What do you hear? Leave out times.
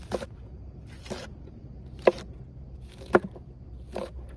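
Kitchen knife chopping green onions on a wooden cutting board.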